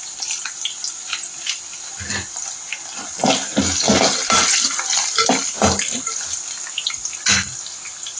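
Peanuts, garlic and dried red chillies sizzling in hot oil in an aluminium pan, a steady hiss with irregular crackles and knocks, thickest from about one and a half to seven and a half seconds in.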